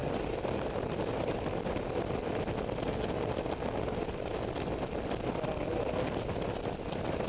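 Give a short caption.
Honda Silver Wing motorcycle cruising at steady highway speed: a steady engine drone with a faint even hum, mixed with wind and road noise around the rider.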